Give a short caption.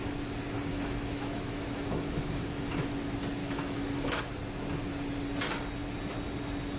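Steady machinery hum with one constant low drone, broken by a handful of short, sharp clicks and knocks.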